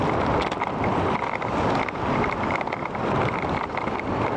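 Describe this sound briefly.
Steady wind buffeting the microphone of a camera on a moving bicycle, with small knocks from the rough pavement and a light, regular ticking.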